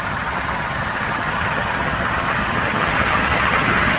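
Rainwater runoff running along a concrete street gutter toward a storm drain grate, with rain falling: a steady watery hiss that grows gradually louder toward the end.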